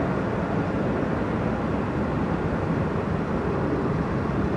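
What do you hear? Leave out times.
Steady low rushing outdoor background noise with no distinct events, slowly fading.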